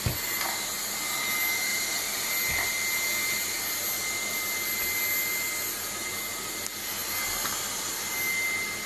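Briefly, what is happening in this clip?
Lefant robot vacuum cleaner running: a steady whir of its motor and brushes with a constant high whine.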